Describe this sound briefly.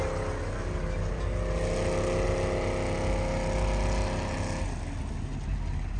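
Off-road vehicle engines running and revving.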